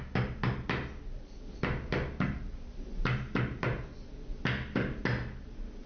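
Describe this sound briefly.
Rubber mallet tapping a new dust seal down onto a Harley-Davidson 39 mm fork slider: about fifteen light, sharp knocks in uneven groups with short pauses, the seal being worked around its edge into place.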